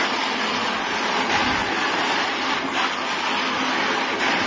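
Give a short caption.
About 8 kg of dry-roasting peanuts tumbling inside a rotating roaster drum made from a thick steel pot: a steady rushing rattle.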